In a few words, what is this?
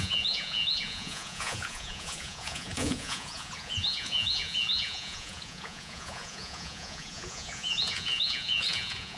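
bird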